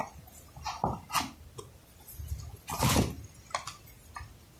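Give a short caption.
Mostly quiet, with a few soft rustles and light clicks of hands working a needle and thread through fabric.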